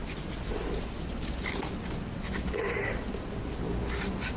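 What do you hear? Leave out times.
Small scissors cutting slowly around a design in watercolour paper: a few faint, irregular snips.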